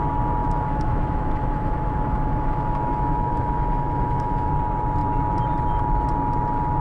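Emergency Alert System attention signal: a steady two-note alarm tone from a broadcast, announcing a tornado warning. Road and engine rumble of a moving car runs underneath.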